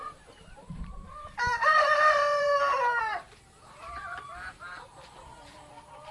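A rooster crows once, about one and a half seconds in: a call of nearly two seconds that holds its pitch and falls off at the end. Softer chicken clucks follow.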